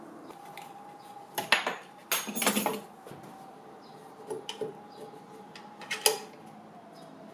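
Metal drawer hardware being handled: sharp metallic clinks and clacks, a loud cluster about one and a half to two and a half seconds in and two lighter ones later.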